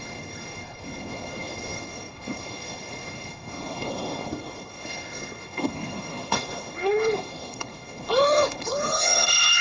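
A little girl starting to cry: a short wail about six and a half seconds in, then two more, the last a long, louder wail near the end. A couple of faint clicks come a second or so before the crying.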